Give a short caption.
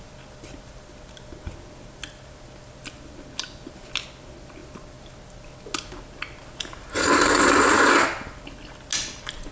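Close-miked eating of curry cup noodles.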